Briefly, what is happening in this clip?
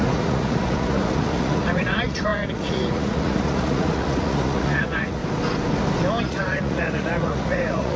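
Steady road and engine noise inside a semi-truck's cab at highway speed.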